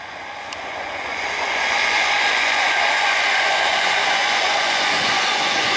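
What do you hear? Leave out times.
Electric multiple-unit passenger train passing.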